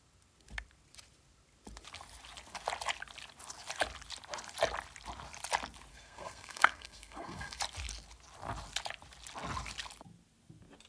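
Old fabric pieces from the vacuum being squeezed and scrubbed by gloved hands in a tub of soapy water: irregular wet squishing and sloshing. It starts about one and a half seconds in and stops about a second before the end.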